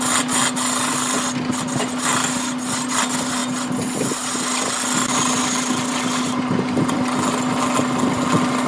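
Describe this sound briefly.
Wood lathe running with a steady hum while a hand-held gouge cuts into a spinning epoxy resin and bamboo root blank, the cutting hiss rising and falling with each pass.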